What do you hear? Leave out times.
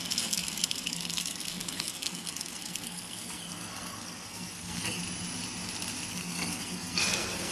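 Automatic spoon-wrapping machine running: a steady motor hum under continuous fine clicking and rattling of its mechanism.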